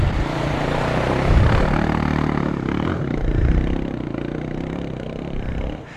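Voge adventure motorcycle's engine running as it rides through a river ford, water splashing up around it. The sound is loudest as it passes close and fades away near the end.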